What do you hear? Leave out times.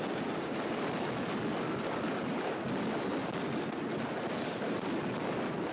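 Dense, unbroken barrage of firecracker explosions, as in a Valencian mascletà daytime pyrotechnic show.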